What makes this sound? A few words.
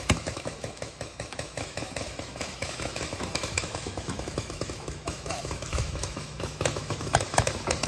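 paintball gun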